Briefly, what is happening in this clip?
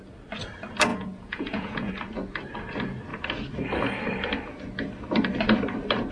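Irregular small metal clicks and light rattling from the hand cranks of a mini lathe's compound and cross slides being turned by hand, inching the slides and tool post.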